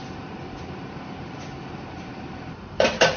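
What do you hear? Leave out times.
A metal utensil clinking and scraping against stainless steel food pans.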